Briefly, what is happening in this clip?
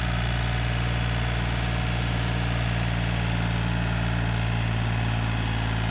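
John Deere 5036 EN tractor's diesel engine running steadily under load, pulling a cultivator through the soil.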